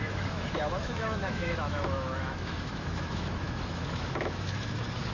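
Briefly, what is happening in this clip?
A vehicle's engine running steadily as it drives slowly across a desert dirt lot, with voices in the background.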